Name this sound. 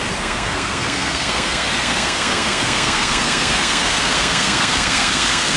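rain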